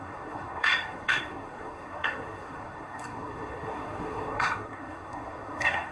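Steel ladle tapping against a wok and a glass baking dish while thick custard is ladled out: about five short, sharp clicks at uneven intervals over a faint steady hum.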